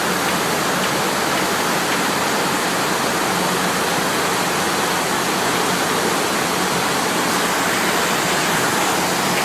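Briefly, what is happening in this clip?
Steady rush of the 9/11 Memorial pool's waterfall, water pouring down the stone walls into the pool and its central void.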